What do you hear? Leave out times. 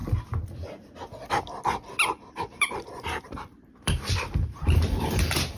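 Rottweiler play-growling in repeated rough bursts with short gaps while tugging at a toy ball.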